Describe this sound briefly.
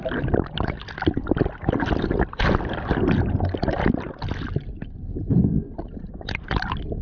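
Seawater sloshing and gurgling around an action camera at the surface and just below it, with irregular splashes and bubbling over a steady low rumble.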